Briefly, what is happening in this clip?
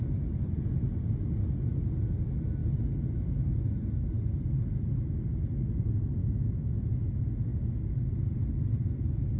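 Steady low rumble inside a jet airliner's cabin beside the wing as it taxis on the ground: engines at low taxi power and the rolling of the airframe, with no spool-up for take-off.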